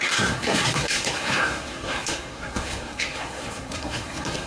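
Soft, scattered footsteps and shuffling on the floor as a Siberian husky walks off down a hallway with a person following, with a louder rustle right at the start.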